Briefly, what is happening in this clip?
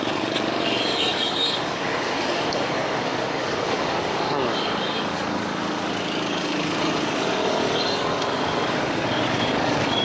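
Busy street ambience: a steady run of motorbike engines passing close by, with voices of people talking in the background.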